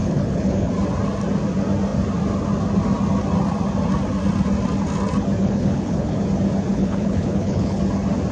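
A steady, unchanging low mechanical hum over a constant background noise.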